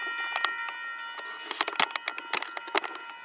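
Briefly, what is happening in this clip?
Railroad grade-crossing bell ringing steadily.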